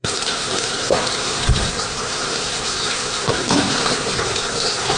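Kitchen noise: a steady sizzling hiss with scattered crackles like frying, broken by a ringing clink about a second in, a low thump half a second later that is the loudest sound, and another knock with a short ring about three and a half seconds in.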